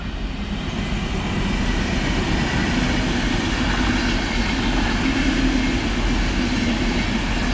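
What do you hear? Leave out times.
InterCity train rolling past on the rails, a steady rumble that slowly grows louder.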